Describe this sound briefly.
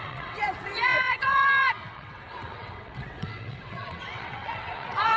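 Trainers squeaking on a wooden sports hall floor as players sprint and change direction.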